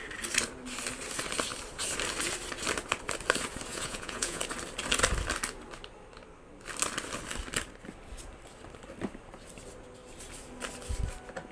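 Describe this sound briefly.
Paper sheets and a folded instruction leaflet rustling and crinkling as they are unfolded and leafed through by hand.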